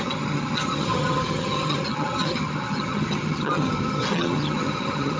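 JCB 3DX backhoe loader digging a trench: its diesel engine runs steadily with a thin whining tone over it. Several short knocks and clanks from the backhoe arm and bucket come through, the loudest about four seconds in.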